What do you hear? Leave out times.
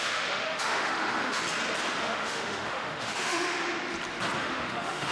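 Sounds of roller hockey play on a sports-hall court.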